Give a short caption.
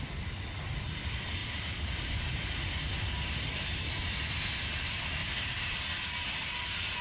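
Freight cars (covered hoppers and tank cars) rolling past on a curve, steel wheels squealing in high, steady tones over a low rumble of wheels on rail.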